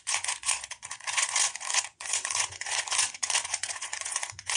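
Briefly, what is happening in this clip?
A plastic 3x3 Rubik's cube being turned fast by hand: rapid, irregular clicking and clacking of the layers as they rotate.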